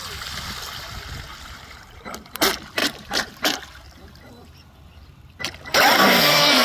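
Pro Boat Sonicwake RC speedboat's brushless electric motor: a few short throttle blips with the boat close by, then about five and a half seconds in it goes to full throttle with a sudden loud high-pitched whine and a rush of spray.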